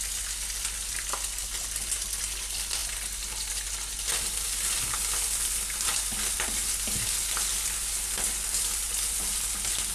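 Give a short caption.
Diced bacon sizzling in a hot oiled nonstick frying pan.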